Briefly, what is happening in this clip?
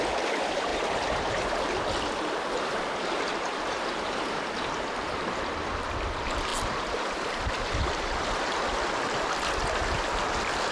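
Fast stream current rushing steadily over a shallow, rocky riffle.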